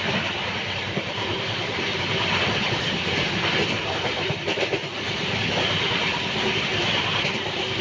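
Express passenger train running along the track: a steady rumble of wheels on rail with faint clatter over the rail joints.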